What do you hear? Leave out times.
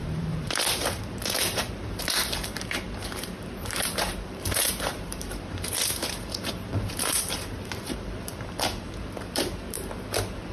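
Slime being squeezed and pressed by hand, giving a series of sharp pops and crackles.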